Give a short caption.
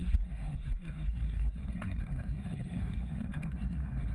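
Wind buffeting a bike-mounted GoPro, mixed with the rumble and rattle of a BMX bike rolling fast over a dirt track, steady with irregular bumps throughout.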